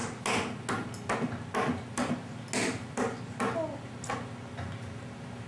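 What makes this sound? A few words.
hand slapping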